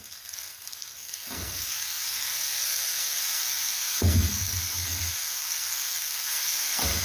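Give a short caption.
Omena and tomato stew frying in a pan.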